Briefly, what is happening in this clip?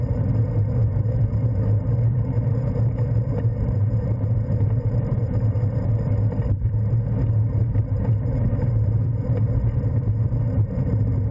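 Loud, steady low rumble of wind and road vibration on a handlebar-mounted GoPro Hero 2 while a bicycle rolls along a paved path.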